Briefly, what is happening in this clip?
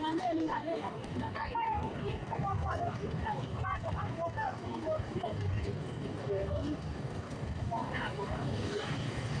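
A car-sized vehicle's engine running low as it moves slowly past at close range, under people's voices.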